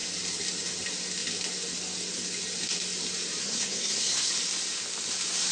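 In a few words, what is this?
frying onions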